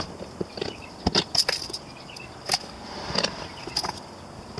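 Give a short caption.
Scattered wooden knocks and clicks as a stop block, tape measure and C-clamp are set on a table-saw crosscut sled.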